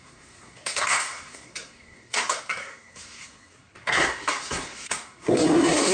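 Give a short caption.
A few short clanks and rattles.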